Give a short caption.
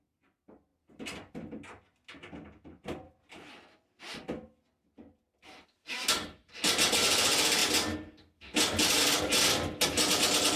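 Scattered knocks and clatter as a glass shower door panel is worked into its frame.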